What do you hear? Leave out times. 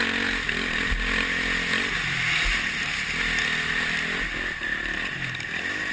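Honda CRF450R's single-cylinder four-stroke engine revving up and falling back again and again as the dirt bike is ridden hard over a dirt track. Wind buffets the helmet-mounted microphone with low rumbles and thumps.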